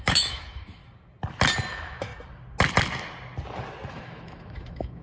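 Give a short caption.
Pistol-caliber carbine, a JP-5 in 9mm, firing rapid strings of shots with short pauses between them.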